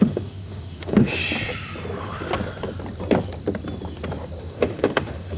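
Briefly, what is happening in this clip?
Irregular sharp knocks and clatters on a kayak as a landed fish flops in the bottom of the boat and is handled.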